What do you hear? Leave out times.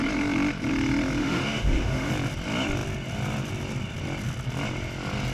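Dirt bike engine revving up and down under hard riding over rough trail, heard close from the bike, with knocks and clatter over bumps.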